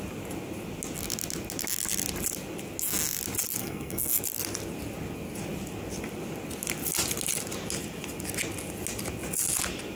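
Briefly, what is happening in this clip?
Clear plastic sticker packaging crinkling and rustling in the hands in short bouts.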